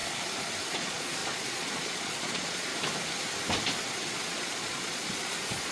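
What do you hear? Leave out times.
Steady hiss of water.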